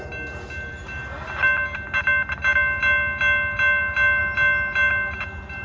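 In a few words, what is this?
train horn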